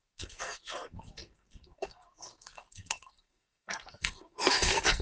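A person chewing and biting food close to the microphone, in scattered short mouth sounds, with a louder cluster about four and a half seconds in.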